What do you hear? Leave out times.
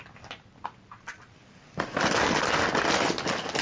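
A few faint plastic clicks.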